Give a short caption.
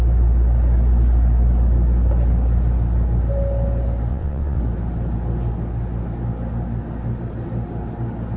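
Onboard running noise of a Hankyu 1300 series electric commuter train.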